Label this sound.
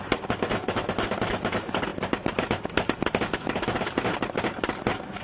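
gunfire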